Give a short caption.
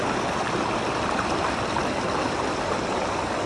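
Shallow river running over rocks and through riffles: a steady rushing and babbling of water.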